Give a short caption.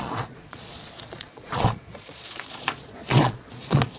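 Hands pressing, squeezing and poking slime: a fast, irregular run of sticky clicks and pops.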